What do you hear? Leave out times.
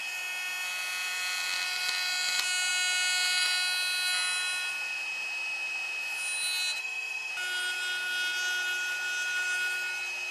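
Milling machine's router spindle running at speed with a steady high whine while its straight bit cuts into a wooden block.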